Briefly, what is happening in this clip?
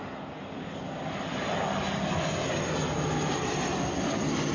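Dornier 328-100's twin Pratt & Whitney Canada PW119 turboprops on final approach flying close overhead.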